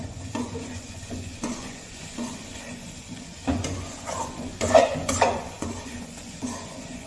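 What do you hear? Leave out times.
Metal spatula stirring and scraping potato-and-cauliflower bhujia in a metal kadhai, with irregular clinks and scrapes against the pan over a faint sizzle.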